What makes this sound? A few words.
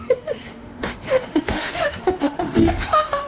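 laughter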